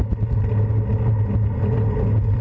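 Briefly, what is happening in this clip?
Loud, steady rumble of a bicycle riding along a paved road, picked up through a handlebar-mounted GoPro Hero 2: road vibration and wind with no distinct events.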